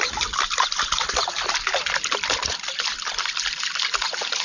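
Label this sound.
fish splashing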